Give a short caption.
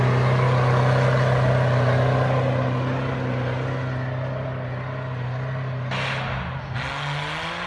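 Toyota Hilux Surf 3.0 turbo-diesel held at high, steady revs as it churns up a deep-snow slope with its wheels spinning.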